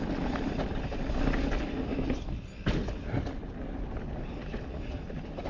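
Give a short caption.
Mountain bike riding fast down a dirt trail, heard from a helmet chin-mounted action camera: a continuous rush of wind, tyre noise and bike rattle.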